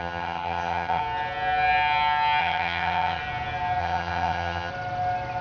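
Several outdoor tornado warning sirens, including a Federal Signal Thunderbolt 1000T and 2001-SRN and an ASC T-128, sounding the steady alert tone together at slightly different pitches during a monthly siren test. The combined wail swells loudest about one and a half seconds in, then eases back.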